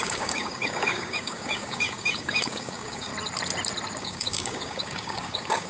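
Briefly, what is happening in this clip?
Footsteps in rubber boots across damp grass, heard as scattered sharp clicks and rustles.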